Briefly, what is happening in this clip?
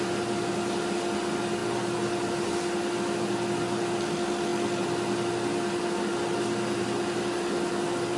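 Steady machine hum with a constant mid-pitched tone over even hiss, unchanging throughout.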